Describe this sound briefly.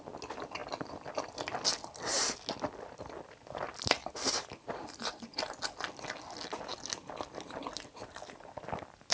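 Close-miked eating sounds of a person eating Jjapaghetti with fried eggs: continual wet chewing, biting and crunching.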